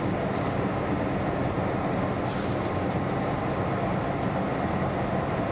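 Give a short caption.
Keihan limited express electric train running along the line, heard from inside the front cab: a steady rumble of wheels on rail with a low, even hum.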